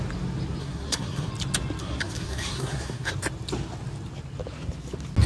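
Steady low hum of an idling vehicle engine, with a few faint clicks from watermelon being chewed. About five seconds in, it cuts to a louder, steady engine drone heard inside a car's cabin.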